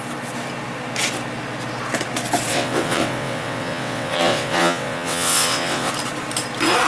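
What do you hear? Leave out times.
Cardboard lens packaging and paper cards being handled: irregular rustling, sliding and light knocks.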